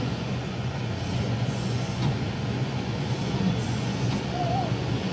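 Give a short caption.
Diesel engine of a Kobelco crawler excavator running steadily.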